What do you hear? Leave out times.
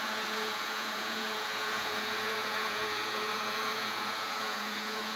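Mondial Turbo Inox L1200 blender (1200 W) running at maximum speed with its jar full of water to the 2.1-litre mark.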